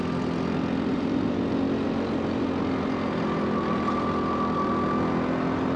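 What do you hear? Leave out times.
Rental go-kart running at race pace, its motor note rising and falling with speed.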